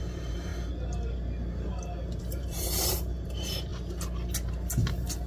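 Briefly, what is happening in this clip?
A person eating instant noodles from a cup.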